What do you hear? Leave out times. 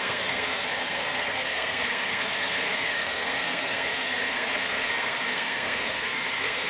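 Band sawmill running steadily, its blade sawing through a large trembesi log with an even, high-pitched rushing noise.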